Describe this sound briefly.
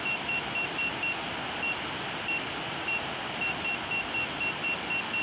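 Drone flight app's obstacle-proximity warning.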